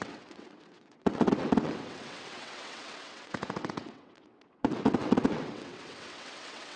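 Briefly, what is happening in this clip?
A 178-shot, 1.25-inch consumer fireworks cake firing.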